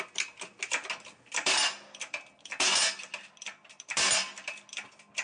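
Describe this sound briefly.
Hand-pumped hydraulic shop press working.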